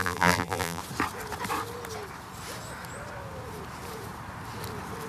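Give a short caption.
Two puppies, a young German Shepherd and a small tan dog, play-fighting.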